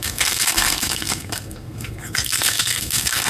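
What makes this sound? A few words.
foil wrapper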